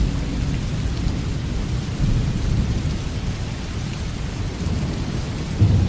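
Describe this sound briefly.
Steady rain with low rumbles of thunder.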